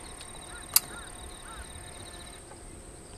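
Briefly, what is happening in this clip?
Steady high insect trilling.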